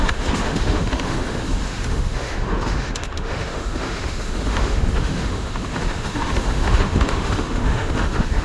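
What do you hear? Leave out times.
Mountain bike descending a dirt and root singletrack: a continuous rumble of tyres over the trail, with wind buffeting the microphone and many small rattles and knocks from the bike.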